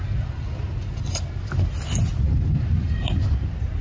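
Long-tailed macaques rustling and tearing crisp cabbage leaves, with scattered crackles and one sharp click a little after three seconds in, the loudest moment. A low steady rumble underlies it.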